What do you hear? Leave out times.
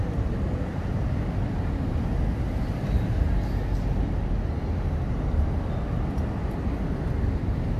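Busy city street traffic: car engines running as vehicles move slowly along the road, a steady low rumble.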